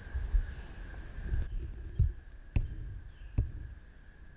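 Steady insect chorus, crickets, buzzing in the woods and fading about halfway, under low rumbling camera-handling noise. Three sharp clicks or knocks, about two to three seconds in, are the loudest sounds as the camera is turned on its mount.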